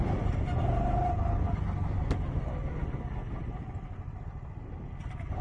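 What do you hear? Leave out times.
Small go-kart engine running at speed, with a steady tone.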